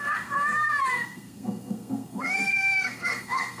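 A parrot laughing, played back through a TV speaker: about halfway through one long high call, then a quick run of short arched "ha" calls.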